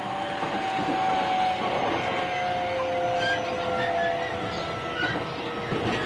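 JR East E531 series electric train heard from inside a car: rumbling running noise with the traction motors' inverter whine sliding steadily down in pitch as the train slows, and a few faint short squeaks in the second half.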